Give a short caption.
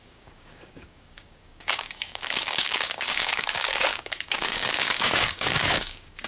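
Clear plastic packaging crinkling in the hands as a bag of sticky-note pads is handled and opened.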